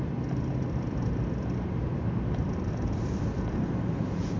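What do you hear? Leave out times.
Inside the cabin of a 2018 Toyota Prius Prime, its 1.8-litre four-cylinder petrol engine runs under road noise as the car accelerates from a stop.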